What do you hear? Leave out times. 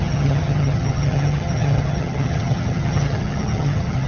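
Steady low rumble of a moving coach bus's engine and tyres heard from inside the cabin, with a hiss of road noise and faint high ticks over it; it starts abruptly.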